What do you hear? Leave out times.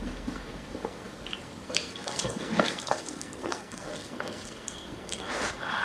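Wet, sticky eating-by-hand sounds: chewing and lip smacking, with fingers squishing and mixing rice into oily mutton fat curry.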